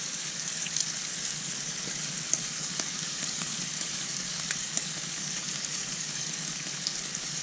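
Floured brook trout fillets frying in hot canola oil in a frying pan: a steady sizzle with scattered small pops and crackles.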